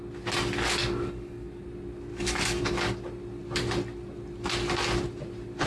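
Plastic food packets and bags crinkling and rustling as they are handled, in about five short bursts.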